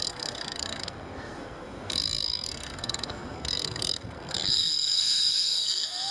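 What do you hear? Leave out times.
Heavy big-game fishing reel's drag buzzing high-pitched as a large hooked shark pulls line off, in several runs that start and stop.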